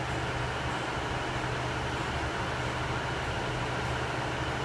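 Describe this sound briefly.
Diesel multiple-unit passenger train idling at the platform: a steady low engine drone.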